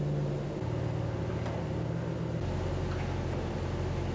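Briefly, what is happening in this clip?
Ram 1500 pickup's engine idling.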